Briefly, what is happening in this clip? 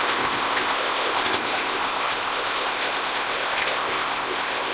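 A steady, even hiss like rain, with a few faint clicks and one dull knock.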